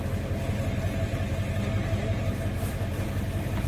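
A vehicle engine idling steadily, a low continuous hum.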